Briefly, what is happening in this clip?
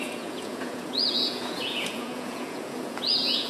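Birds chirping.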